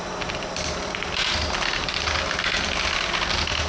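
Typing on a computer keyboard: a quick run of key clicks, starting just under a second in, with brief gaps between bursts of keystrokes.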